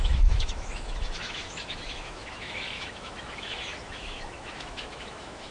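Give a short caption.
A flock of small finches at seed feeders chirping and twittering, with many short high calls throughout. A low rumble.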